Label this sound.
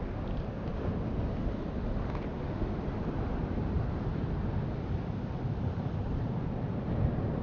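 ocean waves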